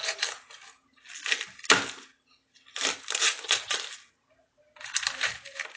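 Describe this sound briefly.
Kitchen knife chopping through crisp cabbage leaves onto a cutting board, in four bursts of quick crunching strokes with short pauses between.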